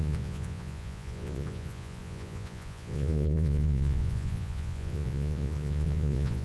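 Deep rumbling of Mount Etna erupting, its crater throwing out lava in repeated explosive bursts; the rumble swells and fades, with the loudest surge about three seconds in.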